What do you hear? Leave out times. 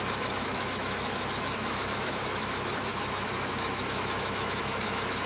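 Perkins diesel engine of a Chamberlain R1250 tractor crane running steadily at an even pitch.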